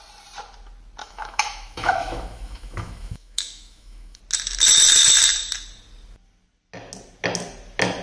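Glass marbles clattering and clinking together inside a small drinking glass, the loudest burst about halfway with a high glassy ring. Near the end, a few sharp clicks as marbles drop into the wooden cups of a marble-run track. Earlier come lighter clicks and knocks of a plastic toy truck being handled.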